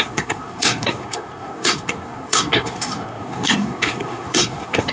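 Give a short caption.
Hand hammer striking a handled hot punch driven into a glowing steel billet on the anvil.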